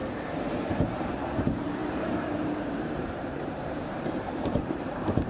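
Shin-Keisei 8000-series electric train running away around a curve, a steady rumble with a few wheel knocks at rail joints, mixed with wind noise on the microphone.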